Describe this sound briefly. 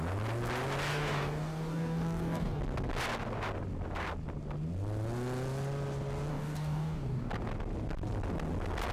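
Car engine being driven hard, revving up and falling back again and again as it accelerates, shifts and slows for corners.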